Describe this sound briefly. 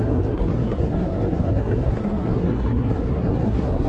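Steady rumble of a car driving at highway speed: tyre and wind noise, low and unbroken.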